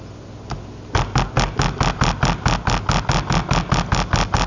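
Immersion stick blender running in a bowl of liquid soap batter, starting about half a second in with an even pulsing chatter of about four to five beats a second.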